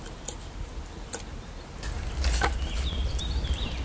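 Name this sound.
cleaver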